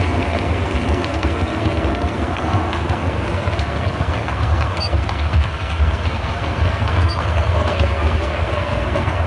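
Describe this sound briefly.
Model railway train running on the track: the steady whirr and rumble of the locomotive motors and coach wheels, with light clicks.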